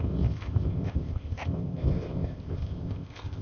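Wind buffeting a phone's microphone as it is carried outdoors: a loud, uneven low rumble, with scattered light clicks and knocks from handling.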